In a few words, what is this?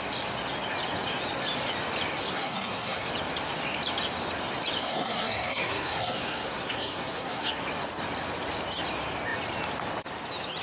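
songbirds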